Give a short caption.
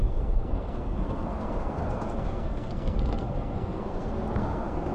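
Steady rumble of road traffic crossing the Forth Road Bridge, heard from the walkway beside the carriageway, with no single vehicle standing out.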